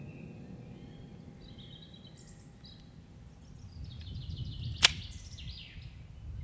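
A CZ P07 pistol's slide snapping forward once with a sharp metallic clack about five seconds in, the loudest sound here. Birds chirp in the background.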